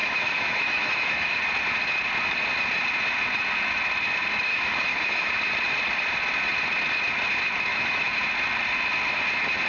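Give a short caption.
Junior champ kart's engine running hard at a steady, high pitch as the kart laps, heard close up from the kart itself.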